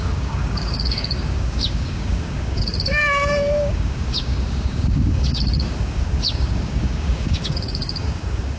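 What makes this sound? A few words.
cat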